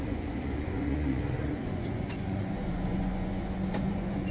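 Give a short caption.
Case IH Maxxum 125 tractor's diesel engine running steadily under load, heard from inside the cab, while pulling a Unia Kos 3.0 ST stubble cultivator through the field.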